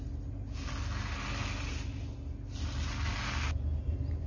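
Thin dry vermicelli being crushed and snapped by hand on a plate: a crackling rustle of breaking strands that stops about three and a half seconds in, over a steady low hum.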